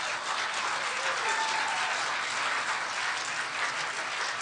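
Audience applauding, steady and sustained, with a few voices heard among the clapping.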